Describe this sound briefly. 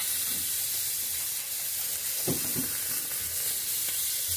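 Minced-meat burger patties sizzling loudly on a hot grill pan.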